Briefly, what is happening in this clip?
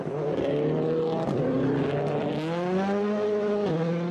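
Ford Fiesta WRC rally car's turbocharged four-cylinder engine at full throttle, growing louder as it approaches and revving up through the gears with several upshifts.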